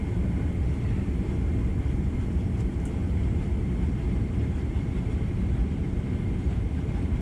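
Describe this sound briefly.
Cabin noise inside a Boeing 767-300 taxiing on the ground: a steady low rumble of the jet engines at low power.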